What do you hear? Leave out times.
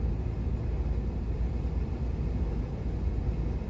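Car driving at speed on a motorway: steady low road and engine rumble, with one brief knock late on.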